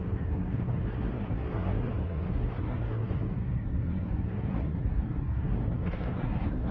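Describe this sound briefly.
Wind rushing over the microphone of a camera on a moving car, a steady loud rumble with road and engine noise underneath.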